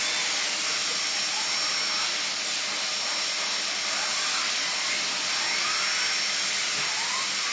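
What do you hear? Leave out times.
Vacuum cleaner running steadily, its hose nozzle being drawn over a dog's coat: a constant rushing noise with a thin high whine over it.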